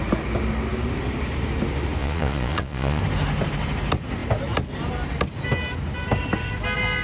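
Cleaver chopping goat meat on a wooden log chopping block: about ten sharp, irregular chops. Under them runs a steady rumble of road traffic, and a vehicle horn sounds in the last two seconds.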